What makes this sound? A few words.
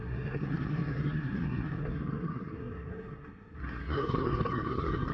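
crocodile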